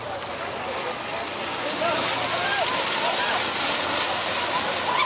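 Water rushing and splashing, the hiss thickening from about one and a half seconds in, with people's voices calling out over it.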